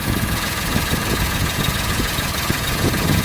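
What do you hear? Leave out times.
Massey Ferguson 231's three-cylinder diesel engine running.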